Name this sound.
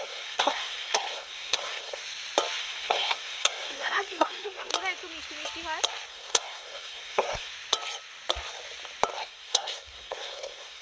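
spatula stirring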